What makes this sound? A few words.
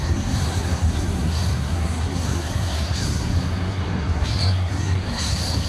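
freight train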